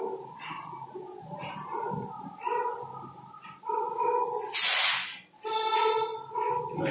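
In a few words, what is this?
whiteboard marker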